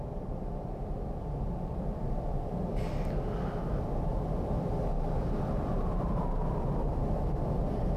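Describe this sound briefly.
A low, steady rumble that swells gradually louder.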